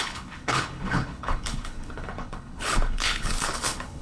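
Cardboard trading-card boxes being handled: a few sharp clicks and knocks with light rustling as a sealed box is picked up.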